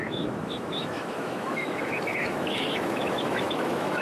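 Steady wash of surf and wind, slowly growing louder, with many short, high bird chirps scattered through it.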